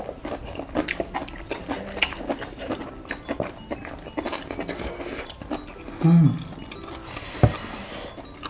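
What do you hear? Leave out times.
Close-miked slurping and chewing of Shin Ramyun instant noodles: a run of quick wet slurps, smacks and chews.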